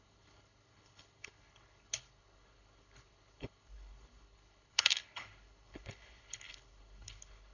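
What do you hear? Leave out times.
Small plastic clicks and taps of LEGO Technic parts being handled and pressed together by hand as a winch is fitted to a model buggy's front bumper.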